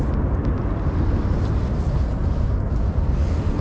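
Wind buffeting an action camera's microphone, a steady low rumble.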